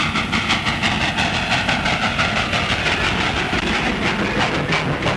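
Steam train running at speed: a rapid, even clickety-clack of wheels over the rail joints, with a hiss of steam, starting suddenly.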